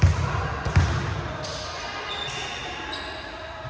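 A volleyball bounced on a hardwood gym floor, two bounces in the first second as before a serve, then only the hall's background noise.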